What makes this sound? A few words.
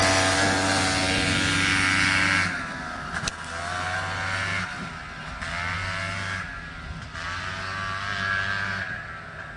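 dune buggy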